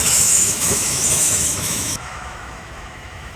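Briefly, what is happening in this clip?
Narrow-gauge two-cylinder compound steam locomotive moving off with steam blowing from its cylinder drain cocks: a loud hiss that swells and fades with the piston strokes.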